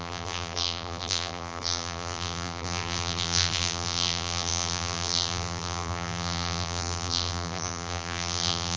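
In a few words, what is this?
bird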